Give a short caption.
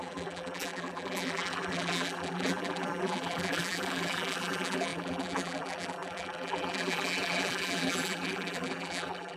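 A Škoda-built electric locomotive and its passenger coaches rolling slowly past, the wheels clicking over rail joints and points.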